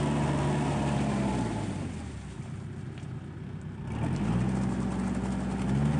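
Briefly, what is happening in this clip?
Kubota L5018 tractor's diesel engine driving a Maschio rotary tiller through flooded paddy mud.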